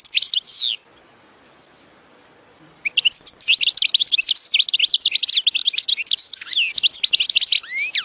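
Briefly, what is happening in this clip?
European goldfinch singing in four long bouts of rapid high notes and trills.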